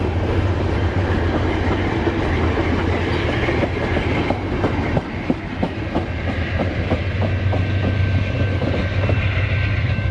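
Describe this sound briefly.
VIA Rail passenger train running close past.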